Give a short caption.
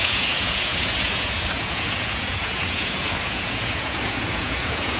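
Märklin BR 64 H0 model steam locomotive's sound decoder playing steady steam hiss from the model's small speaker as the model runs, mixed with its wheels on the track.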